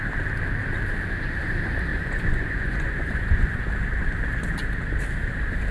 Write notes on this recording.
Walking along the lake, The park at night, Traffic Sound, People walking and running, Frogs sound, Binaural recordings